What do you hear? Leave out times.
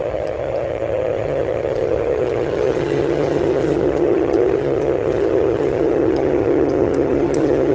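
A steady rushing noise, slowly rising and falling in pitch, over a low rumble.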